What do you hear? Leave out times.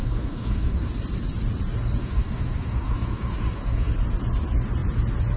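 Steady, high-pitched chorus of summer insects, unbroken throughout, over a low rumble.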